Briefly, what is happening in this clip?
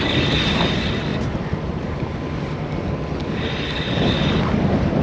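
Wind buffeting the microphone on a boat at sea, over a steady low rumble.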